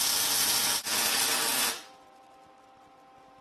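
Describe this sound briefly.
MIG welder arc crackling as steel weld bungs are welded solid onto a tie rod tube.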